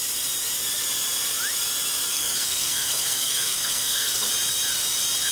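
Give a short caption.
High-speed dental handpiece running steadily with a high whine and hiss, its pitch rising and dipping slightly as the bur works on the tooth root.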